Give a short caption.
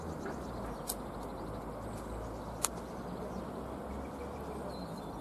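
Steady low outdoor background rumble.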